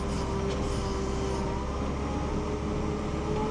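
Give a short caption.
JCB 4CX ECO backhoe loader's four-cylinder diesel engine running steadily under load as the front bucket pushes snow, heard inside the cab: a constant low rumble with a whine on top that drifts slightly in pitch.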